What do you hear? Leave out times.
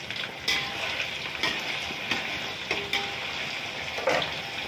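Tofu sizzling and crackling as it fries in hot oil in a wok.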